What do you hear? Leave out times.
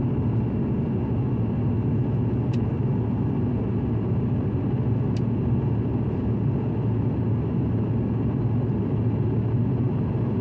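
Jet airliner in flight heard from inside the passenger cabin: a steady, unbroken low roar of engines and airflow with a faint high whine over it.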